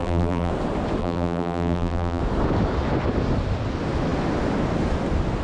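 Ocean surf washing up on a sandy beach, a steady rushing noise, mixed with wind buffeting the microphone.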